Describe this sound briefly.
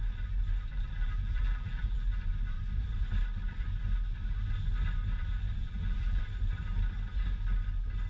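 Steady rumble of an open-air heritage railway passenger car rolling along the track, heard from on board, with wind buffeting the microphone and a faint steady high whine above it.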